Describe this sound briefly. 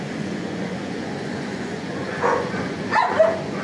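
Dogs barking and yipping in a shelter kennel block, short barks coming in clusters over a steady low hum.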